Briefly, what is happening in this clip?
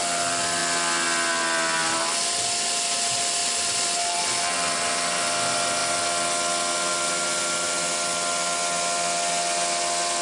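Tormach PCNC 1100 mill spindle running with a large face-milling cutter over a brass workpiece: a steady machine whine of several tones.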